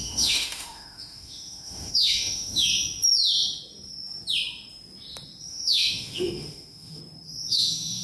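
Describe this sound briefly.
Caged blackthroats (black-throated canaries) chirping.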